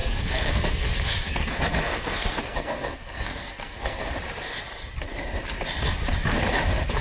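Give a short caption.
Downhill mountain bike ridden fast down a rough dirt trail, heard from a camera on the rider: a constant rumble of wind and tyres on dirt, with rapid knocks and rattles of the bike over roots and bumps.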